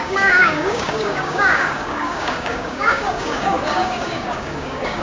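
Young children's voices talking and calling out, high-pitched, over the general chatter of shoppers.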